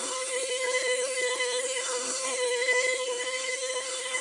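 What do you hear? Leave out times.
CNC router spindle running with a steady high whine as its bit carves a pyramid pattern into a solid wood panel, with a hiss above the whine.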